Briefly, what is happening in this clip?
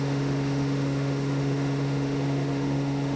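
1952 Firestone (Scott-Atwater) 7.5 hp two-stroke outboard motor running steadily under way, a constant engine note that shifts slightly in pitch a few times.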